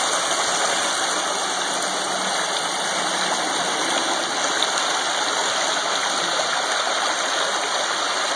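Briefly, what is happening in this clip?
Shallow creek water running steadily over stones and a small rocky cascade.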